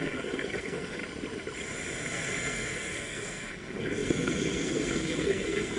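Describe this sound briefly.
Scuba diver breathing through a regulator underwater.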